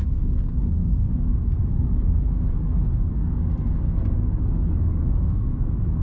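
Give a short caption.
Cabin sound of a 2001 Honda Capa 1.5 with a CVT automatic on the move: a steady hum from the small four-cylinder engine mixed with road and tyre rumble.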